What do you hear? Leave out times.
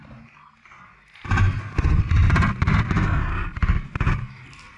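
Fast creek water rushing and splashing over a small model boat's hull and deck.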